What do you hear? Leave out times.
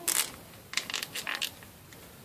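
A nylon zip tie being pulled tight around a brushless motor's cable.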